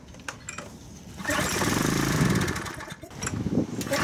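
Briggs & Stratton 675 series engine on a Craftsman pressure washer being pull-started. It fires about one and a half seconds in, runs for about a second and a half and dies, then catches again near the end on another pull. Starting and then dying like this is what the mechanic puts down to a clogged carburetor main jet.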